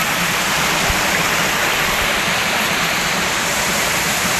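Steady rushing hiss of forest background noise, like flowing water, even throughout.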